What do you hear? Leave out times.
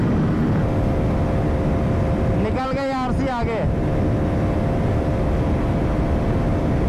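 Single-cylinder 373 cc sport motorcycle engine held flat out near top speed, about 160 km/h, under a heavy rush of wind over the camera.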